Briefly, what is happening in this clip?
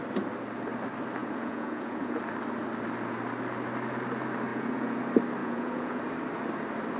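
Safari game-drive vehicle's engine running steadily as it drives slowly along a dirt track, with a few short knocks and bumps.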